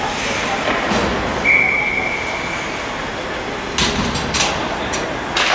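Ice rink din during a youth hockey game: a referee's whistle blows one steady note for just over a second, then a few sharp clacks of sticks and puck on the ice at the faceoff from about four seconds in.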